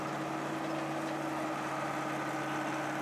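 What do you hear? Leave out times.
Renault farm tractor's diesel engine running steadily at a constant speed, with a few faint clicks over it.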